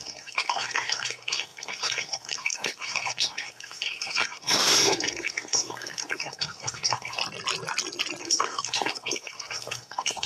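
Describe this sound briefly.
Chicken curry gravy simmering in a pan, bubbling with many small irregular pops.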